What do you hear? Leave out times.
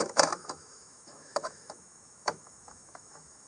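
Hand tools working on a plastic RV roof vent lid: a long run of small irregular clicks and rattles as a nut driver turns screws into the lid and locking pliers grip its metal hinge bar.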